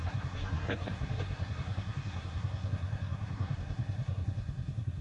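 Polaris side-by-side UTV engine idling with a steady, even throb.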